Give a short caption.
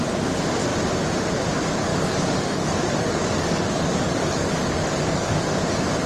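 Montreal rubber-tyred metro train running through a tunnel, heard from inside the car: a steady, loud rumble and hiss of running noise.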